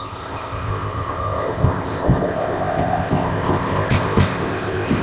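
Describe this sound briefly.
Croydon Tramlink tram pulling away from the stop, its motor whine rising in pitch as it gathers speed.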